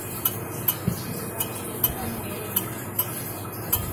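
Junghans wall clock's movement ticking steadily, about two ticks a second.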